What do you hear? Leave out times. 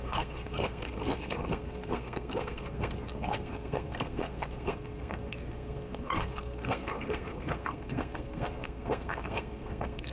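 Close-miked biting and chewing of whole grapes: a run of small wet crunches and clicks as the skins pop between the teeth.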